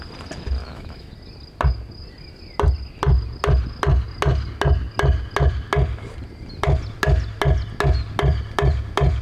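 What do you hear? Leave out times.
A wooden mallet driving a wooden leg into a half-log tabletop.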